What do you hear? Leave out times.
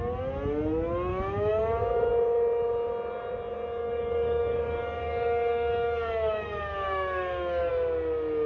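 ACA Penetrator-50 rotating tornado siren sounding the attack signal.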